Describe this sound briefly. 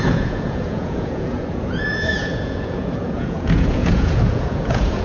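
Three karateka performing the team kata Anan in unison.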